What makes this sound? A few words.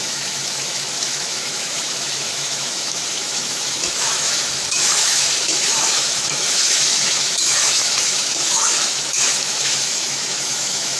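frying pan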